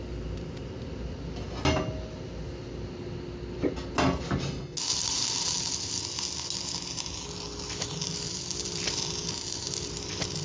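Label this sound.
frying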